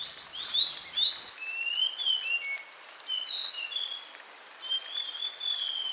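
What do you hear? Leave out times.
Songbirds singing in short, varied phrases of chirps and quick runs of sharp downward notes, over the steady rush of a small waterfall.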